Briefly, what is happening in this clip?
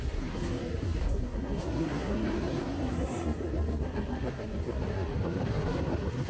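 Norfolk Southern freight train rolling past close by, its tank cars, boxcars and covered hoppers making a steady low rumble with a continuous rapid clatter of steel wheels on the rails.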